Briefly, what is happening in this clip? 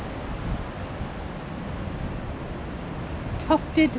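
Wind buffeting the microphone.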